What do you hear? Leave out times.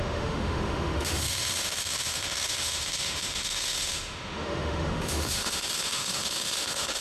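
MIG welder's arc crackling as weld beads are laid on the steel plates of a mini bike chassis, in three runs.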